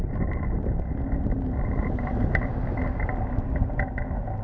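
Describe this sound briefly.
Steady rumble of wind and tyres on the road while riding an electric kick scooter, with a steady whine from its motor and a few brief clicks from bumps.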